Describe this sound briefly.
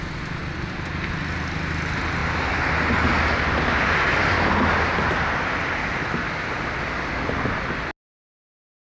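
Road traffic on a multi-lane highway: a steady rush of cars and motorbikes with a low engine rumble, swelling as vehicles pass.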